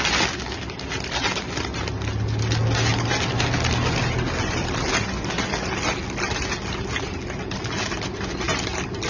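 Plastic packaging crinkling and rustling as small plastic toys are handled and pulled out, with many scattered light clicks.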